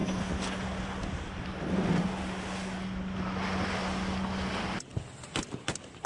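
Patrol boat engine running with a steady hum under wind rushing over the microphone. About four and a half seconds in this gives way to quieter water sound broken by a string of sharp, irregularly spaced gunshots.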